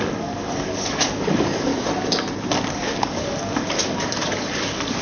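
Bible pages being turned and rustled while people look up a passage: scattered soft paper rustles and light clicks over quiet room noise.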